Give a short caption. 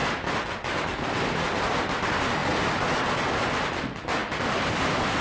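Strings of Chinese firecrackers going off in a dense, rapid crackle of bangs.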